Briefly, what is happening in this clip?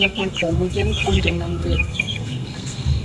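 Half-grown young chickens calling throughout.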